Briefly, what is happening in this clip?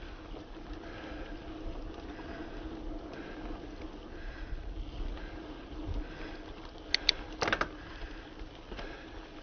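Full-suspension mountain bike rolling down a loose dirt and gravel trail.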